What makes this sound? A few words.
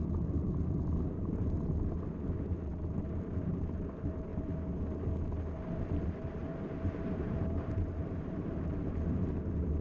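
mountain bike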